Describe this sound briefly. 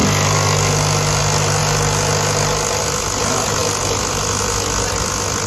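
Espresso machine pump humming steadily while a shot brews through a bottomless portafilter.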